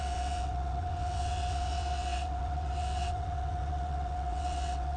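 Bench polishing motor running steadily with a hum and a constant whine. A silver ring is pressed against the spinning buffing wheel in about four short bursts of hissing friction as its sides are polished.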